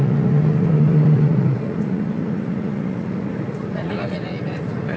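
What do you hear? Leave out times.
Coach bus engine running, heard from inside the passenger cabin as a steady low drone whose pitch shifts several times with the gears.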